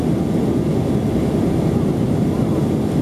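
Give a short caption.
Steady cabin noise of an Airbus A320 in flight, heard from a window seat: the even, low rush of the jet engines and the airflow over the fuselage, unchanging throughout.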